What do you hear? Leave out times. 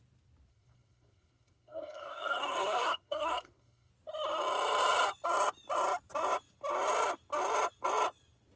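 Chickens calling.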